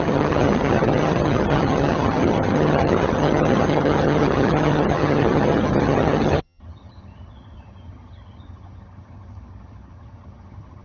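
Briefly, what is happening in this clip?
Loud, steady wind rushing on the microphone over ocean surf on a beach.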